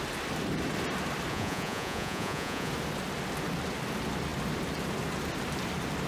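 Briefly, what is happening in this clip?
Heavy thunderstorm rain falling steadily.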